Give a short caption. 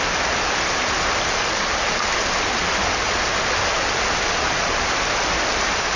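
Steady rush of stream water flowing over a shallow riffle.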